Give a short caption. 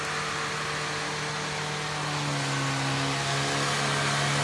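Engine of a rail-mounted track maintenance crane running as it travels along the track, growing steadily louder as it approaches.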